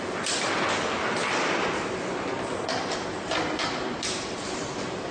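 Several sharp clicks and knocks of LED display panels being fitted and latched into place, over a steady hiss.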